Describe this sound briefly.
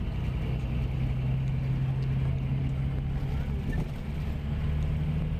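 Scania coach's diesel engine and road noise heard from a seat near the rear of the cabin: a steady low drone whose engine note rises and falls a few times as the coach changes speed.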